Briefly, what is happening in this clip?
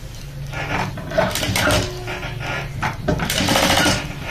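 Industrial sewing machine stitching in several short bursts as pleats are fed under the needle.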